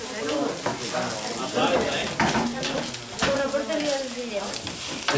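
Chopped greens sizzling in a frying pan as they are stirred with a wooden spoon.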